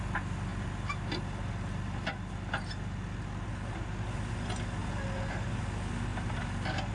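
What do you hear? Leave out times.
Diesel engines of JCB 3DX backhoe loaders running steadily while digging, with scattered sharp clanks and knocks from the backhoe arm and bucket.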